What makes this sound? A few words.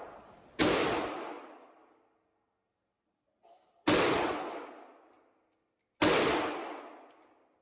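pistol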